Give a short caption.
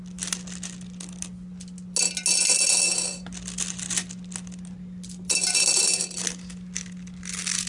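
Gumballs poured from a glass jar into a tall glass vase, clattering against the glass.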